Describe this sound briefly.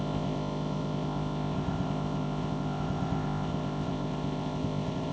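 Honda GCV160 single-cylinder four-stroke engine on a Troy-Bilt pressure washer running steadily under load, with the hiss of the pump's high-pressure spray from the wand. The pump is spraying freely again, no longer binding after an obstruction cleared.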